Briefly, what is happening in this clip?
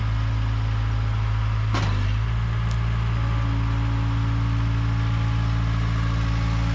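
Case 410 skid steer's diesel engine running steadily at a constant speed.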